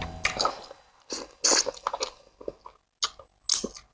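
Close-up mouth sounds of chewing a mouthful of catfish pepper soup and starch: a string of short, irregular wet smacks and clicks, the loudest about halfway through and again near the end. A low hum fades out in the first half second.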